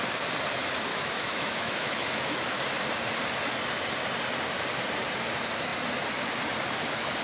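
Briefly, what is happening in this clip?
Small waterfall and the rocky stream below it: a steady, even rush of falling and running water.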